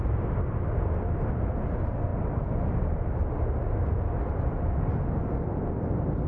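Loud, steady jet noise from a Boeing 777-200's twin turbofan engines at takeoff thrust as the airliner climbs away: a deep rumble with a rushing layer above it and little high-pitched content.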